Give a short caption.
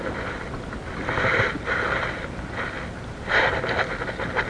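Spinning reel being cranked in short bursts.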